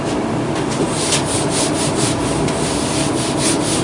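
Cloth or duster wiping handwritten marker working off a writing surface: a dry rubbing with quick back-and-forth strokes, several a second, from about a second in.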